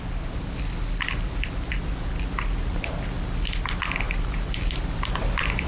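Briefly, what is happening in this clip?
Hot glue gun being worked.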